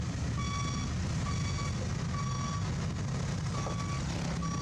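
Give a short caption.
Heavy diesel engine of a self-loader transport truck running steadily.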